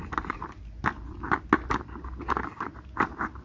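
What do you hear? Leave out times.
Toy plastic pizza slices, pan and server being handled.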